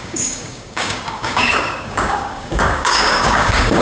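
Table tennis ball clicking against bat and table, several sharp pings at irregular spacing, echoing in a large sports hall.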